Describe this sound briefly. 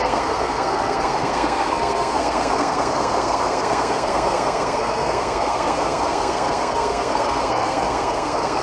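Small rocky waterfall spilling into a pond: steady, even splashing of running water.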